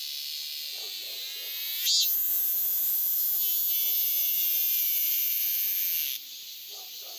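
Cicada singing: a loud, shrill buzz that swells about two seconds in, holds steady, then sags in pitch and cuts off sharply near the end.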